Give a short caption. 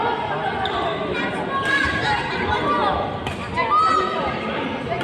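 Indoor badminton rally: a few sharp racket hits on the shuttlecock and players' footsteps on the court, with people's voices throughout, echoing in a large hall.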